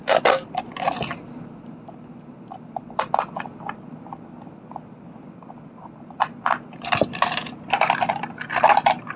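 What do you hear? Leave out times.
Hard plastic clicks and rattles from a Plarail toy train being handled and snapped together, coming in several short irregular clusters.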